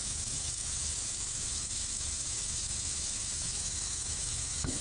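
Shower water running steadily into a bathtub, an even hiss of spray. One sharp click near the end.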